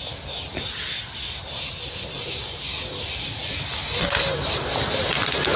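Steady high-pitched insect buzz with faint regular pulsing chirps, broken by a few sharp clicks: one about three and a half seconds in and a quick cluster of three or four more about a second later.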